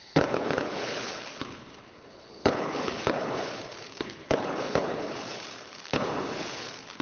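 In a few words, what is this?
fireworks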